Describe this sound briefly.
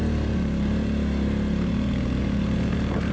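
2019 Polaris Sportsman XP 1000 ATV's twin-cylinder engine running on the trail, its pitch rising and falling with the throttle.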